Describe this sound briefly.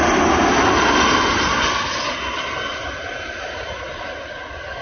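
Jet airliner passing close by.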